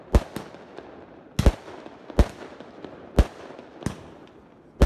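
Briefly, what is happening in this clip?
Fireworks going off.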